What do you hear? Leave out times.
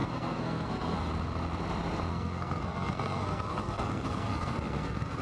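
Motorcycle engine running at road speed, heard under steady wind rush on the camera microphone, the engine note shifting a few times with the throttle.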